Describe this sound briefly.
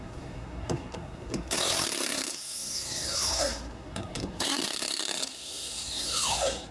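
Milwaukee cordless impact wrench with an 18 mm socket running in two short bursts as it takes off the leaf-spring hanger and equalizer nuts. Each burst ends in a falling whine as the motor spins down, and a few light metallic clicks come between them.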